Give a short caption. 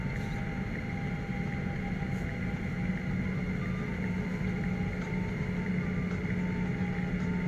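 Airliner's jet engines idling on the ground, a steady hum heard from inside the passenger cabin.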